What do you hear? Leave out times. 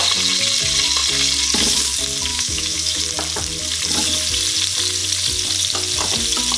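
Chopped onion, carrot and celery sizzling steadily in hot oil in an Instant Pot's stainless steel inner pot on the sauté setting. Scattered light clicks come as the vegetables are tipped in and stirred.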